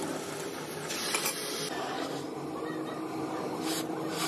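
Oxy-fuel cutting torch hissing steadily as its flame and oxygen jet cut through steel plate, with a faint steady hum underneath.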